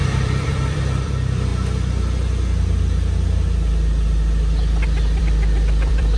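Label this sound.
rooster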